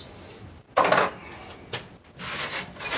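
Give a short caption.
Irregular clicks, taps and short scraping rustles of electrical wire and hand tools being worked inside a metal breaker sub panel.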